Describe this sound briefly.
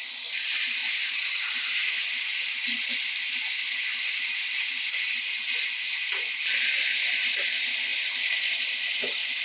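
Chuck steak searing in butter in a carbon steel pan: a steady, high sizzle, with a few faint clicks as metal tongs move the meat in the pan.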